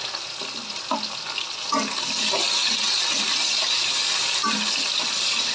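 Potato cubes, onion and garlic sizzling in hot refined vegetable oil in a kadai and being stirred with a spatula. The sizzle grows louder about one and a half seconds in as the pieces are turned, with a few sharp clicks of the spatula against the pan.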